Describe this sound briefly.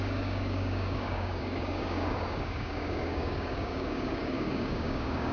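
BMW R1200GS Adventure's boxer-twin engine running through a Dominator aftermarket exhaust with the dB killer removed.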